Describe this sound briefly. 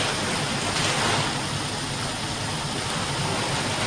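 Unniyappam batter frying in coconut oil in a non-stick unniyappam pan on low heat: a steady sizzle, with a few brief louder spits of oil now and then.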